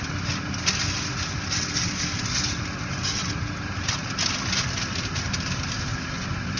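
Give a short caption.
Steady low rumble of a car's engine and road noise heard inside the cabin as the car idles and creeps forward, with a faint steady hum and scattered light crackles.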